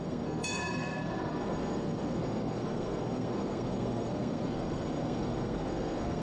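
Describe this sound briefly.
MTR Light Rail trains running through the station, a steady rumble of wheels and motors.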